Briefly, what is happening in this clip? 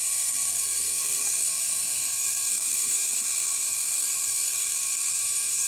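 CNC3018 desktop router's spindle running at a steady high whine while its bit mills hardened putty in a plastic model-kit part.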